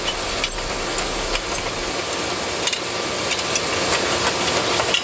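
Steady rushing noise of a working forge, with scattered faint small clicks and ticks of metal as hot steel is worked in a bending jig; no hammer blows.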